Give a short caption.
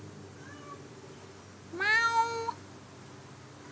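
Male cat yowling his mating call.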